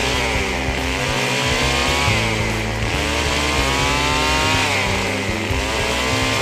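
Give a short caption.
Stihl chainsaw engine revving up and dropping back several times as its chain cuts through a thin, bent sapling.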